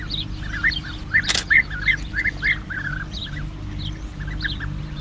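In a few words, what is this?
birds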